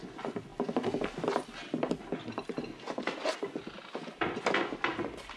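Busy restaurant background: a dense, irregular clatter of crockery and cutlery knocking and clinking.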